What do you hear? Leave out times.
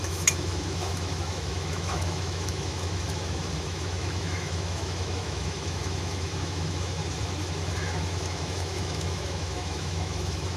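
Thick creamy curry gravy simmering in a nonstick pan: a steady bubbling hiss over a steady low hum, with a few light knocks of a silicone spatula against the pan as it is stirred.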